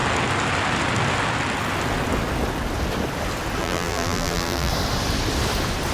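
Steady rushing of water: rain pattering on a pool gives way about one and a half seconds in to a fast, shallow stream rushing over stones.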